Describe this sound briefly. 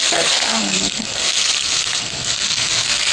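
Dry fallen leaves rustling and crackling as people move through the leaf litter.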